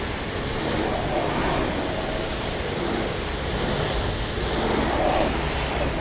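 Pressure-washer lance spraying a jet of water onto an SUV's rear wheel, bumper and tailgate: a steady hiss of spray.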